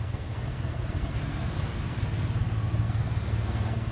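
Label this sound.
rumble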